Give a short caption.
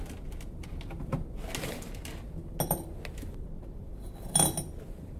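Scattered metallic clinks and knocks of steel pouring tongs and a crucible touching metal ingot molds and an electric melting furnace during a molten copper pour.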